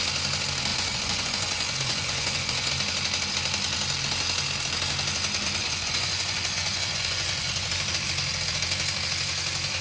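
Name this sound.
chainsaw engine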